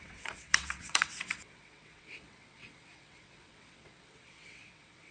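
A finger rubbing and pressing on a sheet of paper to crease it, making a few short papery scratches and crackles in the first second and a half. After that there is near silence.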